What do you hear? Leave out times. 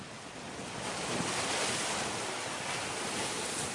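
Wind buffeting the microphone over the sound of sea waves: a steady rushing noise that swells and fades several times in gusts.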